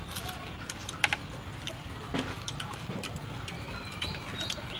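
Crisp fried grasshoppers crunching as they are chewed and snapped apart by hand: scattered sharp clicks and cracks, the loudest about a second in.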